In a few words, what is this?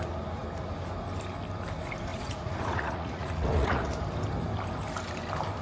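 water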